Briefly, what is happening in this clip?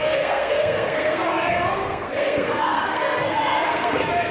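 A basketball being dribbled on a hardwood gym floor, with crowd voices and shouts echoing through the large gym.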